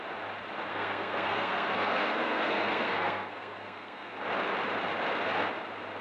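Loud, even rushing noise of the erecting shop as an overhead crane lifts a steam locomotive. It swells three times, each surge a second or so long.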